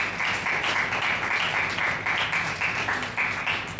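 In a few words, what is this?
applause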